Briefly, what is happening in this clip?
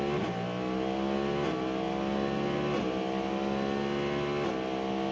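In-car sound of the Cadillac V-Series.R GTP prototype's V8 engine at racing speed.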